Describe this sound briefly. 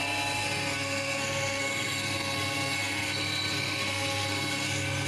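Stick blender running on a high setting, its head sunk in a large batch of cold process soap batter, blending it on from trace to thicken it. A steady motor whine that holds throughout.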